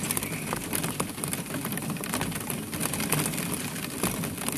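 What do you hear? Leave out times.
Rain shower setting in.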